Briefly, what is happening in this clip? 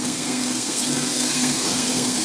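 Lobster tail, scallops and shrimp sizzling on a hot teppanyaki iron griddle.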